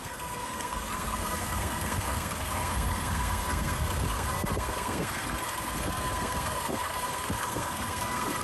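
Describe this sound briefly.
1976 Pontiac Astra's small four-cylinder engine idling steadily.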